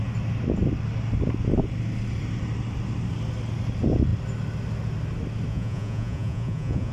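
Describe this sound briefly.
Mobile crane's diesel engine running steadily through a tank lift.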